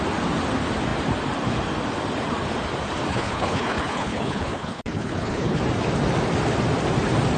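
Ocean surf washing over a rocky shore and into a seaside rock pool: a steady rush of breaking and draining water that cuts out for an instant about five seconds in.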